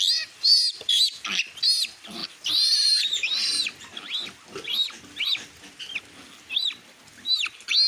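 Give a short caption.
Newborn piglet squealing over and over in short, shrill squeals as its teeth are clipped with pliers.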